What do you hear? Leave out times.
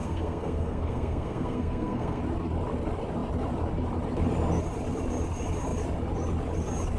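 A steady low mechanical rumble runs throughout.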